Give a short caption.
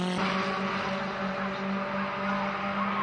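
Rally car engine revving hard as it accelerates, pitch climbing in steps through the gears.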